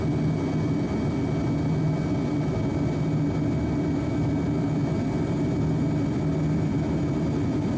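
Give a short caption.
Yakovlev Yak-42D's rear-mounted Lotarev D-36 turbofans heard from inside the cabin in flight: a steady drone with whining tones.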